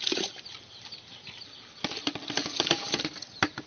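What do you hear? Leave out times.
Washed rice being pushed by hand and tipped out of an aluminium vessel into a pot of water for boiling.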